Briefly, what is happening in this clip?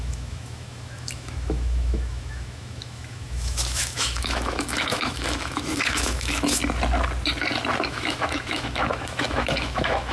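Close-miked mouth sounds of a person chewing beef tartare and sea urchin nigiri.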